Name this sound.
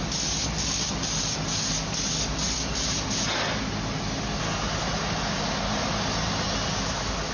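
spray gun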